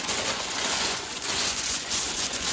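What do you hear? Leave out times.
Tissue paper rustling and crinkling continuously as it is pulled open and unwrapped by hand.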